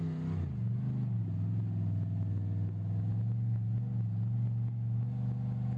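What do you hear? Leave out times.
Rock crawler's engine running under load as it climbs a steep slickrock ledge.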